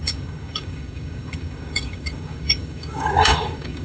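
Small metal clicks and taps at irregular intervals as a temporary clamp is fitted over a clock mainspring that is wound too tight, the loudest about three and a half seconds in.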